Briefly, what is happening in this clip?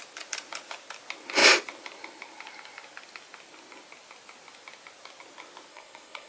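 Wooden craft stick stirring acrylic paint in a small plastic cup: a quick run of small clicks and scrapes as the stick knocks against the cup.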